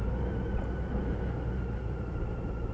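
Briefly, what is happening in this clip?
Motorcycle riding along a road, heard from the rider's onboard microphone: a steady low engine and road rumble with a faint steady whine above it.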